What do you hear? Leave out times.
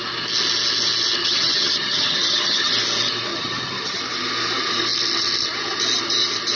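Steel differential pinion's teeth being ground against a spinning abrasive wheel: a steady grinding hiss over the hum of the wheel's motor.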